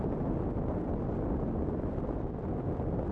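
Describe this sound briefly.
Loud, steady rushing of wind buffeting the microphone outdoors.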